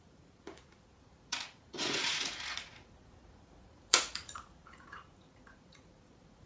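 Dried corn kernels handled and dropped into a glass jar of water: a few sharp clicks and plinks, the loudest about three and a half seconds in with small ticks after it, and a short rattle of kernels a little after two seconds.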